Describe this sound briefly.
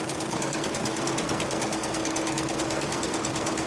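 A computerized taping embroidery machine stitching ribbon onto fabric: a fast, even needle rhythm over a steady motor hum.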